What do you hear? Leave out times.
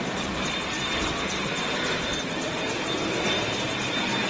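An AV-8B Harrier II's Pegasus turbofan running on a carrier deck, a steady high whine of several tones over a rushing roar.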